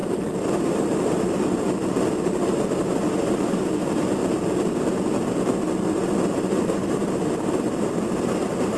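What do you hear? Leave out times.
Steady engine and tyre noise of a car driving at speed, heard from inside the cabin.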